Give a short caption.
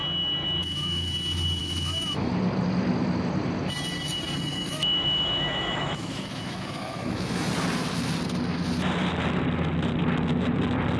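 Steady drone of a transport plane's propeller engines, its tone shifting abruptly from shot to shot.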